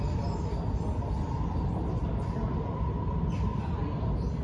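Cabin noise of an Alstom Movia R151 metro train running between stations: a steady low rumble of wheels on rail, with a steady high tone over it.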